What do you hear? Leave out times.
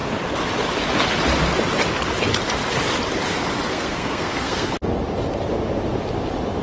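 Ocean surf washing on the beach, a steady rushing noise, with wind buffeting the microphone.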